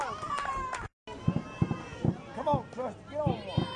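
High voices of softball players and spectators shouting and cheering. After a short gap about a second in, a quick, roughly rhythmic string of short shouted calls follows.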